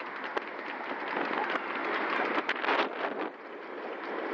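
Wind buffeting the microphone and road noise from a moving car, a steady rushing noise with a few sharp clicks scattered through it.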